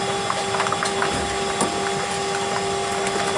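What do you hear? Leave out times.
DeLaval motorized cow brush running, its motor humming steadily while the rotating bristles rub against a cow's hide with a scratchy crackle and scattered small clicks.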